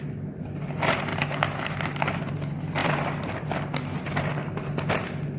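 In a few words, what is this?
plastic bag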